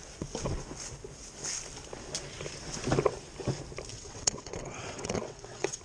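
Footsteps crunching through dry leaf litter and brush, uneven steps with branches and twigs rustling and snapping against the walkers and their gear, loudest about two and a half seconds in.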